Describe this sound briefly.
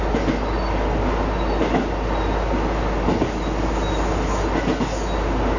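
KiHa 220 single-car diesel railcar running along the track, heard from the driver's cab: a steady diesel engine drone over wheel-on-rail noise.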